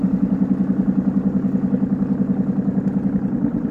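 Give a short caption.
Small engine of a wooden river boat running steadily under way, a fast, even putter.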